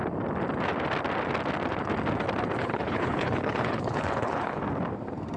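Wind buffeting the microphone over a Royal Enfield Bullet motorcycle's single-cylinder engine running while the bike is ridden along the road. Loud and steady, easing briefly about four and a half seconds in.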